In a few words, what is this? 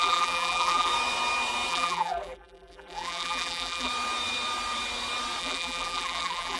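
electric motor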